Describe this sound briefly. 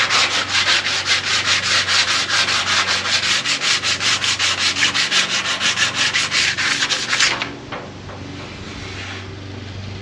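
Hand sanding with a sanding block, rapid back-and-forth strokes scuffing the paint on a car body panel to prepare it for primer.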